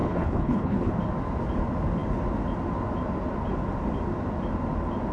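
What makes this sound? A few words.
train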